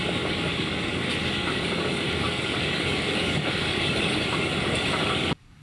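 Kleine self-propelled sugar beet harvester running as it lifts beets: a steady, dense mechanical noise of engine and machinery that cuts off suddenly about five and a half seconds in.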